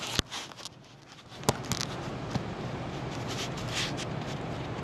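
Handling noise from a camera being moved: a few sharp knocks and rubs in the first half-second and another knock under two seconds in, over a steady low hum.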